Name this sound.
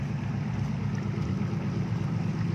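jeep engine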